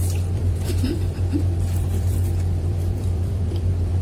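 Soft bread torn apart by hand and chewing, as small scattered clicks and rustles over a steady low hum.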